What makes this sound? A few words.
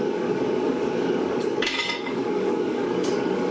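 hammer and anvil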